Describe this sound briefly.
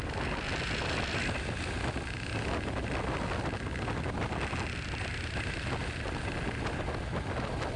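Motorcycle running at road speed, heard from the rider's seat, with steady wind rush on the microphone over the engine.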